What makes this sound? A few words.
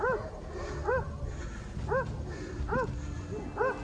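dog and gunshot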